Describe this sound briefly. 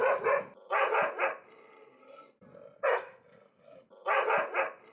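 A dog barking angrily and repeatedly, in quick runs of one to three barks separated by short pauses.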